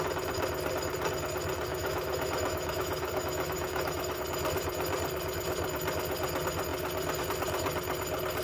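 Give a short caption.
Bridgeport milling machine running a 3-inch face mill across the steel top of a railroad-rail anvil, a steady cutting sound with a hum.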